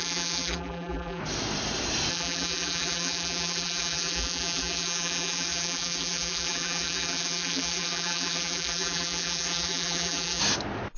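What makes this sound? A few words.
spray paint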